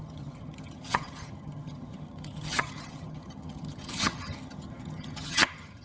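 Chef's knife slicing through a wedge of raw cabbage: four crunching cuts, each ending in a sharp knock of the blade on a wooden cutting board, about one every second and a half.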